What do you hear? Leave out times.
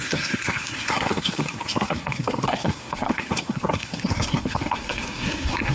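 A spatula clicking and scraping against a non-stick frying pan as chicken pieces are stirred in sauce.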